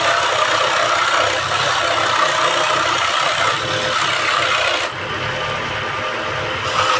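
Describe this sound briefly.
A pencil scratching over wood in a few short strokes as a cutting line is traced.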